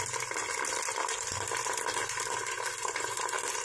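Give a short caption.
Chilies and onion frying in oil in a covered wok, crackling and popping steadily under a glass lid, over a faint low steady hum.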